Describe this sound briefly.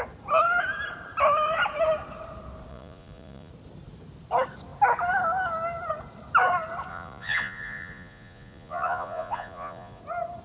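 A pack of young beagles baying faintly while running a rabbit: clusters of short chop barks and longer drawn-out bawls, with pauses between.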